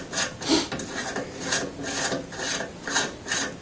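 A2 flash hider being spun by hand onto the threaded muzzle of an AR-15 barrel: a run of short scratchy rasps, about two or three a second, as the fingers turn it on the threads.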